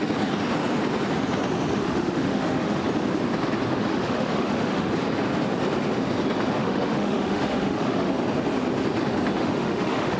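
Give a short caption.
Auto-rack freight cars rolling past on steel rail: a steady, unbroken wheel-on-rail noise with occasional faint clicks.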